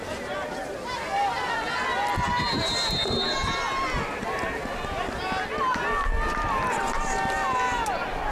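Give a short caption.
Football stadium crowd ambience: scattered shouts and calls from the stands and the field.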